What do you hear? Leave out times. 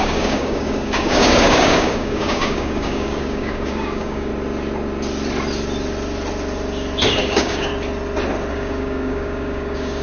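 Cabin noise inside a moving electric city transit vehicle.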